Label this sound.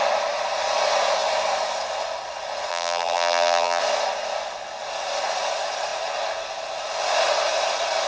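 tractor engine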